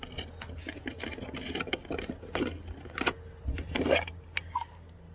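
Small metallic clicks and scrapes as a 4 mm hex key works the screws holding a BBS wheel's centre cap, with the plastic cap handled and scraped loose about three and a half seconds in. A steady low hum runs underneath.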